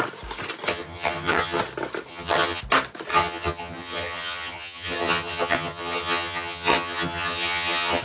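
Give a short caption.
Cardboard box and packaging being handled: a series of sharp knocks and scrapes of cardboard flaps and inserts.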